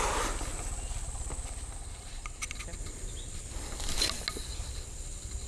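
Handling noise from a small spinning rod and reel, with faint scattered clicks and one short, sharp click or knock about four seconds in, over a faint steady high insect drone.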